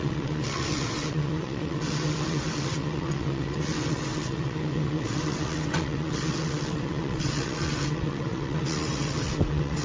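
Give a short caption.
Airbrush spraying paint in repeated short bursts of hiss.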